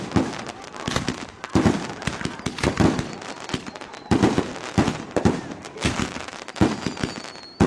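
Aerial fireworks going off in a rapid string of bangs, several a second, with dense crackling between them. A thin high whistle sounds briefly about six and a half seconds in.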